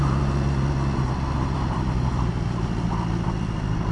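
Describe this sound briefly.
Motorcycle engine heard from the rider's seat, pulling away after a turn.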